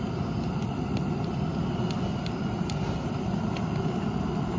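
Single-burner propane camp stove running under a cast-iron skillet: a steady, even roar, with a few faint clicks.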